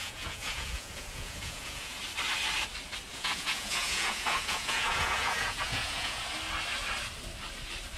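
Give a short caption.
Pressure washer jet hissing as it blasts water against a heavy truck's tyres, wheels and underbody, with water spattering onto the wet ground. The hiss swells and fades as the jet sweeps across different surfaces.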